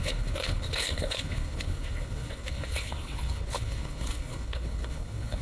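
Screwdriver tip scraping and picking hardened glue off the edges of a Vivo Y71's phone frame: faint scratches and small clicks, several close together in the first second or so, then only now and then. The old glue is a tough metal epoxy that is hard to scrape away.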